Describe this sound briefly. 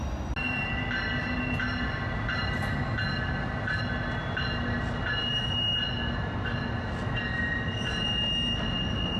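Rail cars rolling by with steel wheels squealing on the rails.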